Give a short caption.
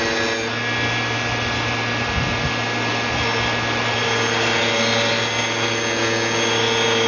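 Small electric power tool running steadily, with a hum under a harsh rasping as its spinning abrasive works against the restored shovel.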